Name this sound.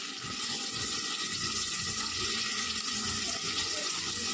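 frying food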